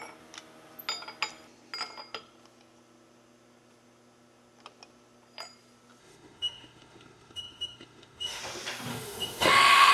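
Light metallic clicks and taps with a short ring as a CAT 40 tool holder with a drill is handled and seated in a tool height setter's taper. Near the end a loud, steady machine rushing noise with a held tone starts abruptly.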